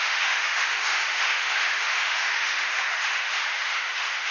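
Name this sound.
audience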